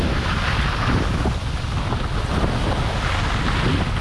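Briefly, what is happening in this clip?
Heavy wind buffeting the microphone as a skier runs down a groomed slope.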